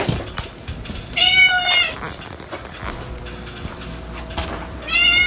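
Cat meowing twice, two arched calls a little over three seconds apart, with a sharp click shortly before the first.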